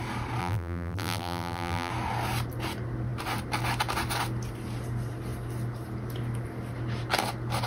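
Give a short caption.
Paintbrush strokes scratching and rubbing on a canvas in short, irregular spells, faint, over a steady low hum.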